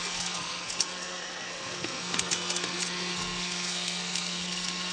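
12-volt beater-bar vacuum cleaner running with a steady hum, powered by a wood stove's thermoelectric generator. Scattered sharp ticks come from crumbs and grit being picked up off the floor.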